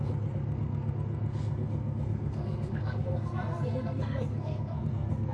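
Cummins ISL9 diesel engine of a 2011 NABI 40-SFW transit bus heard from inside the bus, running with a steady low drone at an even engine speed. Voices of people talking carry over it.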